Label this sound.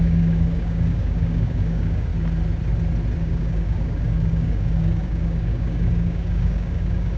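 engine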